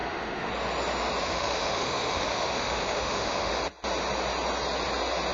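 Barn owl nestlings making their steady defensive hiss, a continuous breathy noise, with the sound cutting out for a split second about four seconds in.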